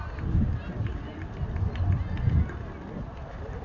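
Outdoor ballfield ambience: faint voices calling out across the field over irregular low rumbling surges, like wind buffeting the microphone.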